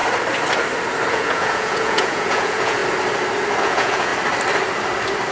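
Passenger train rolling along, heard from inside the coach: a steady rush of wheel and rail noise with a faint even hum and a few sharp clicks.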